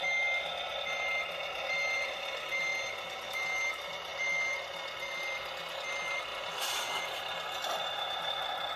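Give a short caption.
A radio-controlled Scania R770 scale truck's sound module playing a reversing beeper, a steady run of evenly spaced high beeps, over its simulated truck engine running.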